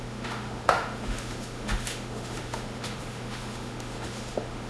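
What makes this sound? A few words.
kitchen handling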